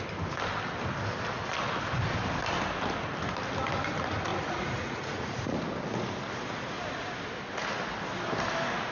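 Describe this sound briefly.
Ice hockey play in a rink.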